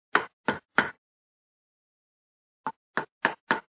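Hammer tapping on a white block held on the end of a driveshaft, driving the CV joint down onto the shaft. Five evenly spaced taps come about three a second, then after a pause of about two seconds a quicker run of six taps.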